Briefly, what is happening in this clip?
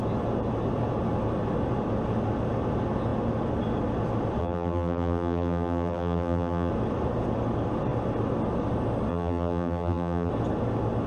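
Pilatus PC-12's single Pratt & Whitney PT6A turboprop engine and propeller running steadily in flight, heard inside the cockpit as a loud, even drone with a strong low hum under a rushing noise.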